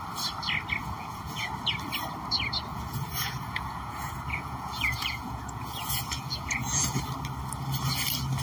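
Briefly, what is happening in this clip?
Birds chirping: many short, high chirps, each falling in pitch, scattered over a steady background hiss.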